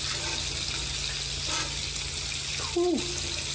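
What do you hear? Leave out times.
Pancakes sizzling on a flat-top griddle, with a metal spatula scraping and clicking against the steel plate as it slides under them and flips them.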